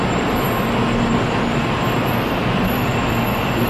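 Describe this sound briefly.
N700-series Shinkansen pulling out of the station, its cars running past close by with a steady rushing rumble.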